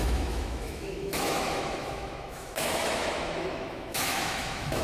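Badminton racket striking the shuttlecock three times, about a second and a half apart, each crack echoing around a large hall. A heavy thud of a foot landing on the wooden court floor comes right at the start.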